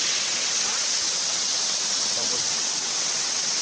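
Waterfall cascading down rock ledges close by: a steady, loud rush of falling water.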